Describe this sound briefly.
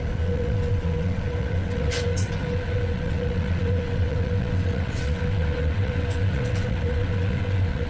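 Electric freight locomotive running slowly, heard from inside the cab: a steady low rumble with a constant hum, and scattered sharp clicks and knocks.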